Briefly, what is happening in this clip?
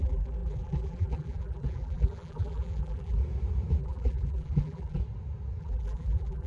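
South Western Railway Class 450 Desiro electric multiple unit running past along the platform.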